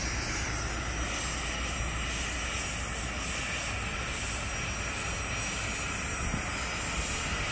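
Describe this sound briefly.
Dassault/Dornier Alpha Jet's twin turbofan engines whining as it taxis: a steady high-pitched whistle over a loud rush of jet noise.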